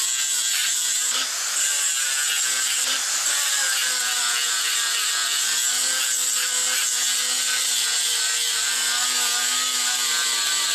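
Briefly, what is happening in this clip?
Electric angle grinder with an abrasive disc grinding weld remnants off a steel bar: a steady motor whine over a loud grinding hiss.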